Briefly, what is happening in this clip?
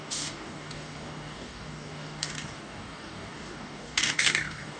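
Aerosol can of Krylon spray paint giving about ten short hissing bursts spaced unevenly, with one longer burst late on. A steady low hum runs underneath.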